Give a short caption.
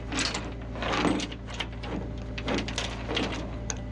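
A tow truck's engine idling steadily under metallic clanks, clicks and scrapes of steel rigging (winch cable, snatch block and hooks) being handled on the truck's steel diamond-plate deck.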